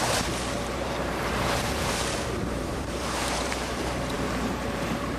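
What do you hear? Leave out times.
Sea water rushing and splashing along the hull of a sailboat under way, with wind buffeting the microphone.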